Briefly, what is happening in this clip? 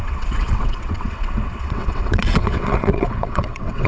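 Wind buffeting the microphone at the sea surface, with choppy waves slapping and splashing close by.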